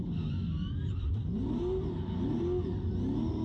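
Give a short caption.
A 600 bhp Nissan drift car's engine, heard from inside the cabin, revving hard and falling back again and again while the car is driven in drifts.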